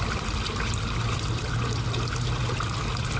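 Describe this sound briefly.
A steady hiss.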